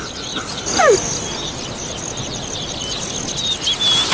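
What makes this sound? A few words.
wildlife ambience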